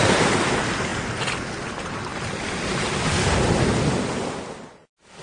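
Sea waves washing in and out, the surf swelling near the start and again about two-thirds of the way through. The sound cuts out for a moment near the end, then comes back.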